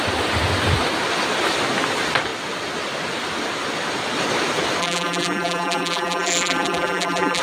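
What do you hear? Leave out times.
Hammer blows on wooden poles.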